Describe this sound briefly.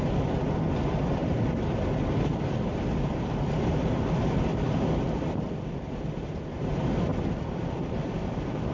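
Steady road noise of a car cruising at motorway speed, heard from inside the cabin.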